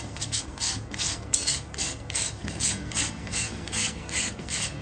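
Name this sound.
sandpaper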